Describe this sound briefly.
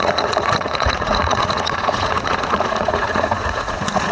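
A strong jet of water spraying onto a ship's deck and splattering over the microphone, a continuous hiss with many small crackles from droplets, over a steady machinery hum.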